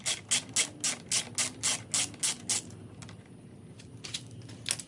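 Ratcheting Phillips screwdriver clicking as it backs out a panel screw, about four clicks a second for a few seconds, then a few scattered clicks near the end.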